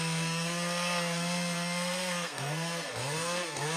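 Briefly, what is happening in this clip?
Large two-stroke Husqvarna chainsaw running at high revs.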